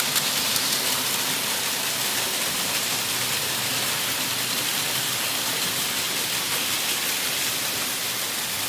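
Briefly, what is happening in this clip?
Märklin H0 model trains running on the stamped-metal M track.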